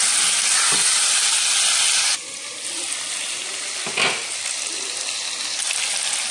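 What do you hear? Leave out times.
Broiler chicken pieces sizzling as they fry in a metal kadai while a spatula stirs them, with a few sharp clacks of the spatula against the pan.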